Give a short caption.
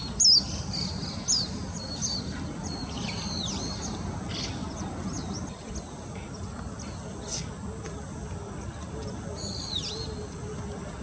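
Small birds calling.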